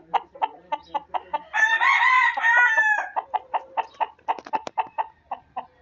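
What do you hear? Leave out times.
Claret gamecock rooster clucking in a quick run of short clucks.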